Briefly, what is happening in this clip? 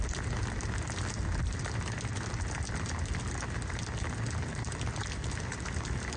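Steady rain falling in a rainstorm, a constant hiss with many separate drops ticking on nearby surfaces.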